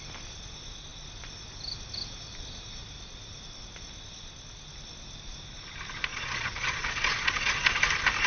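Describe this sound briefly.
Night forest insect chorus, a steady high-pitched trilling.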